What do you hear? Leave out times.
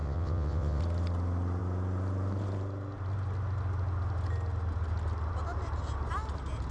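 Birkin Seven's engine heard from the open cockpit, rising in revs while pulling through a gear.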